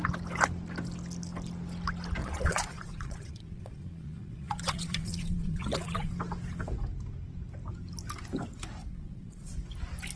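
A distant motorboat engine drones steadily on the lake, as one low even hum. Scattered small crackles and pops sound over it.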